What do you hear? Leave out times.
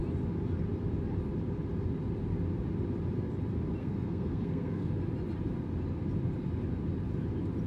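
Steady cabin noise of an Airbus A321 airliner in flight: the low, even rumble of its jet engines and the airflow over the fuselage, heard from inside the passenger cabin.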